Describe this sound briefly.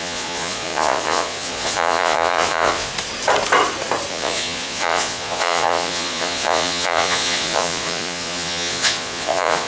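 Hands kneading mashed boiled potato in a glass bowl, with irregular knocks and clatters of hands and bowl against the glass, coming in clusters.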